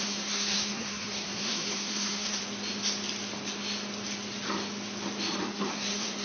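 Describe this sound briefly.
A long slicing knife drawn back and forth through a smoked boneless leg of lamb on a wooden cutting board, making faint soft scraping strokes, with a steady low hum underneath.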